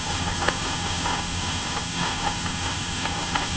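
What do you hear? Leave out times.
Wind buffeting an action camera's microphone, with rustling and scraping of clothing and harness, in two long noisy spells.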